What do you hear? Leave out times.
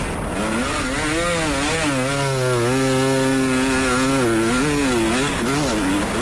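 KTM 250 two-stroke dirt bike engine heard from onboard.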